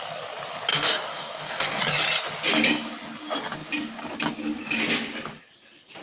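Jalebis frying in hot oil in a metal kadai: a steady sizzle, with the metal slotted skimmer clinking and scraping against the pan several times as it turns them and lifts them out. The sizzle cuts off suddenly near the end.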